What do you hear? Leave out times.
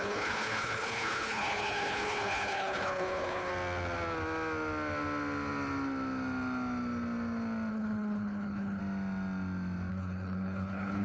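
Road-racing motorcycle engine heard from an onboard camera at speed.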